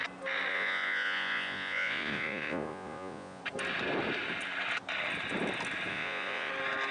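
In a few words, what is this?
crossing bell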